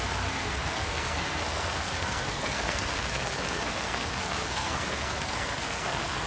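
Storm water gushing up around a street manhole cover and rushing over flooded paving, a steady rushing hiss: the storm sewer is overflowing after a downpour.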